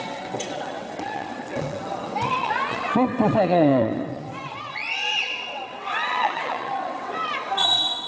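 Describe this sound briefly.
Basketball being dribbled and players' shoes on a concrete court.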